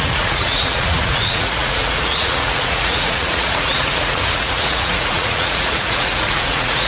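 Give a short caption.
Steady rain falling.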